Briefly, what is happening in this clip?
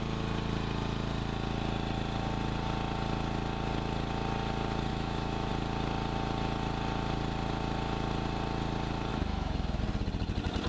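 1993 Murray riding mower's engine running steadily as the mower is driven.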